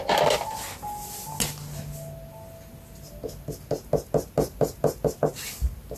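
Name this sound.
marker pen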